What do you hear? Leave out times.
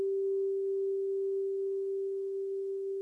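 A singing bowl ringing out.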